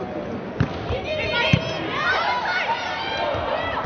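Indoor volleyball rally: the ball is struck sharply on the serve about a second in and hit again shortly after, over the noise of a large arena crowd.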